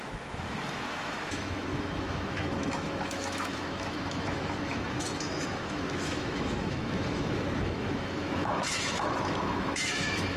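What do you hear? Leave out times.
Construction-site noise: a steady machine hum.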